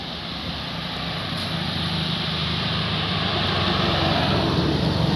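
A motor vehicle's engine approaching along the road, a low hum that grows steadily louder and is strongest near the end.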